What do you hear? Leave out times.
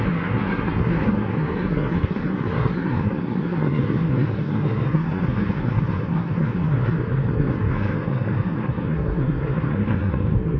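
Airbus A330-300's twin Pratt & Whitney PW4168A turbofans on the takeoff roll.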